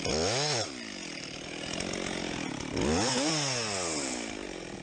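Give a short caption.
Stihl MS 362 two-stroke chainsaw revving up and cutting through a standing tree's trunk at full throttle.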